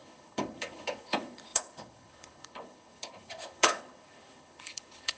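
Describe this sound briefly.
Scattered light clicks and knocks of metal latch rods and plastic retainer clips being worked loose and handled inside a pickup's tailgate.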